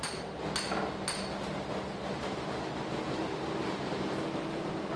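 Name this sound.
hammer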